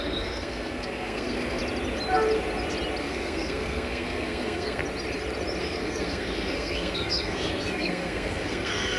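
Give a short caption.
Birds calling.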